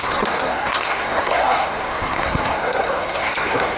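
Footsteps crunching on gravel, dry leaves and litter, heard as irregular sharp clicks, with faint indistinct voices in the background.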